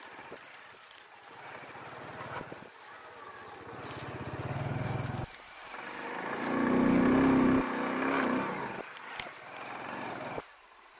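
Alpha moped's small single-cylinder four-stroke engine running under way, the revs rising and falling with the throttle and loudest about seven seconds in.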